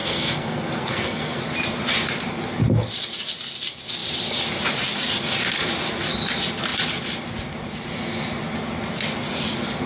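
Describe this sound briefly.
A sheet of paper rustling, sliding and crackling on a stone floor as it is folded and the creases are pressed flat by hand, in uneven bursts.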